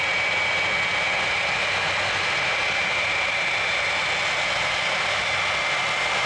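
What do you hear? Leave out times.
Jet airliner engines running loud and steady, with a high whine that slowly sinks in pitch.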